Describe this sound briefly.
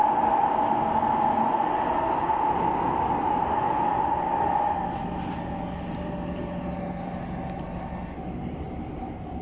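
Inside a Kawasaki Heavy Industries C151 metro train running through a tunnel: a steady rumble of wheels on rail with a whine of steady tones on top.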